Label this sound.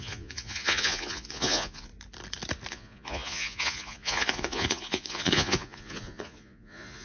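foil wrapper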